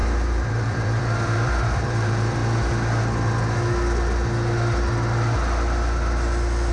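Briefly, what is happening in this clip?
John Deere X585 garden tractor's V-twin engine running steadily under load, while its 54-inch front blade scrapes along the pavement pushing snow.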